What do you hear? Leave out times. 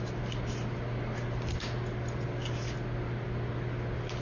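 Oracle cards of matte cardstock being slid off a pile and laid down one after another: soft papery scrapes and light taps.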